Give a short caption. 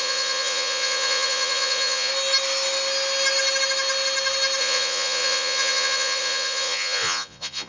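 Handheld high-speed rotary tool with a small burr carving dimples into a turned wooden spindle: a steady high-pitched whine with some grinding hiss, rising slightly in pitch as it comes up to speed.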